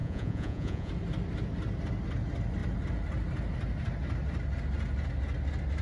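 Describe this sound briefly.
WDG3A ALCO diesel locomotives' 16-cylinder 251 engines running loud and steady with an even throb as they pull a train away from a standstill.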